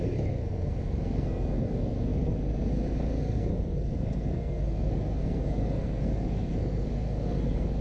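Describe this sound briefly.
2014 Honda CRF250L's single-cylinder four-stroke engine running under way.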